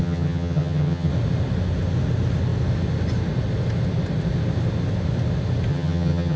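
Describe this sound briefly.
Steady low drone inside the cabin of an Embraer E190 climbing after takeoff: its two GE CF34-10E turbofans and the airflow past the fuselage, heard from a window seat over the wing. The drone is deepest and strongest at the low end and does not change.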